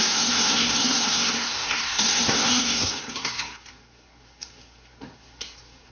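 Bathroom sink tap running as the face is rinsed with cold water after a shave. The water stops about three and a half seconds in, leaving only a few faint clicks.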